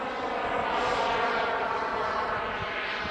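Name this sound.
propeller aircraft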